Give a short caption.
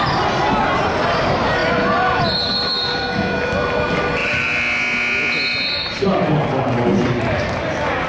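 Basketball game in a gymnasium: crowd voices and shouting echo through the hall while a basketball is dribbled on the hardwood floor.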